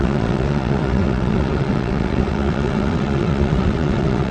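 Steady low rumble and hum of a Trenitalia ETR 425 'Jazz' electric multiple unit (Alstom Coradia Meridian) alongside the platform, with faint high whine tones coming back near the end.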